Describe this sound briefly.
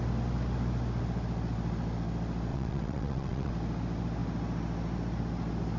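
Small plane's piston engine and propeller droning steadily, heard from inside the cabin.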